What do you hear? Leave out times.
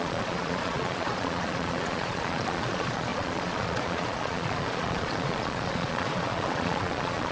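Steady rushing of a woodland stream, an even wash of water noise.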